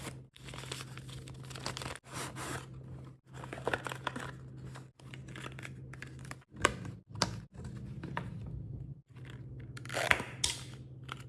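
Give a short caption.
Cardboard toy box and paper wrapping being opened by hand: irregular bursts of tearing, rustling and crinkling, some sharper crunches among them, over a faint steady low hum.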